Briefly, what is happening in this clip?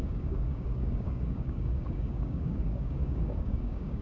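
Steady low underwater rumble of an aquarium ambience, with faint scattered ticks.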